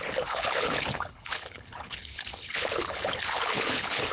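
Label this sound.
water splashing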